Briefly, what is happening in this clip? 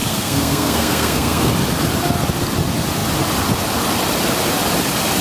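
Steady rush and patter of water spraying and splashing from a children's water-play structure into its shallow pool, with wind buffeting the microphone.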